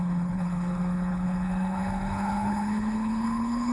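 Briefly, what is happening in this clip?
Sport motorcycle engine at speed on a race track, heard through an onboard camera.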